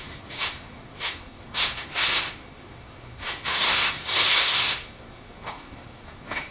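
Aerosol can of fake snow spray hissing in a series of short bursts, with one longer spray of about a second near the middle.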